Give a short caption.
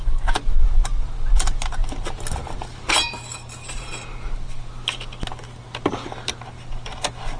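Metal clicks and scrapes as a diesel air heater's corrugated metal exhaust pipe and its hose clamp are worked loose by hand.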